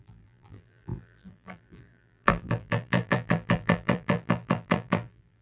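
Stick blender's head knocked rapidly against the rim of a plastic mixing bowl of soap batter, about fourteen sharp, even taps at some five a second, after a few faint clicks.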